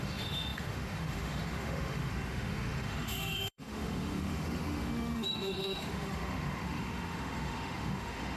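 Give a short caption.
Steady low rumble of road traffic.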